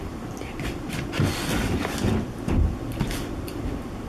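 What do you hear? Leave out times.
A person biting into and chewing a fried chicken sandwich, with scattered short mouth clicks and smacks.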